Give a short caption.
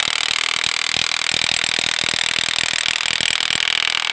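Milwaukee M18 FUEL 3/4-inch cordless impact wrench hammering in reverse on a large, very tight bolt with a 1.5-inch socket.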